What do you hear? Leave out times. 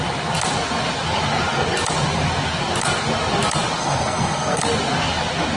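Computer mouse button clicks: six sharp single clicks at uneven intervals, over a faint steady hiss.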